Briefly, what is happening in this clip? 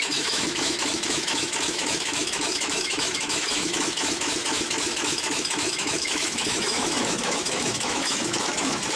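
Vintage stationary engine running with a steady, rapid mechanical clatter.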